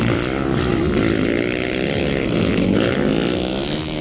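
Several motocross dirt-bike engines revving, their pitches rising and falling and overlapping as the bikes race around a dirt track.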